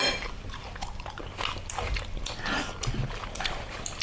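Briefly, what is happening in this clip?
Close-miked chewing of grilled beef, with scattered wet mouth clicks and smacks.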